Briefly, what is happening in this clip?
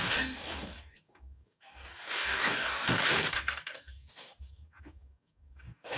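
Shoes being moved and set down on a wooden shoe rack's shelves, making rustling and scraping in several bursts.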